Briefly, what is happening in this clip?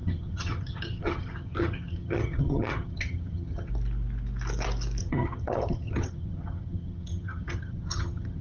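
Close-up eating sounds: chewing, with frequent small clicks and smacks as fingers pull apart chicken wings and pick food from a plate, over a steady low hum.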